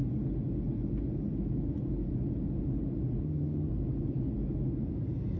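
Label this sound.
airplane cabin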